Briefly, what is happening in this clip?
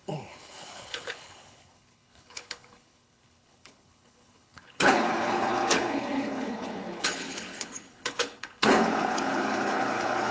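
Metal lathe's motor and gear train running at low speed, about 150 RPM, while a spiral point plug tap feeds itself into the part.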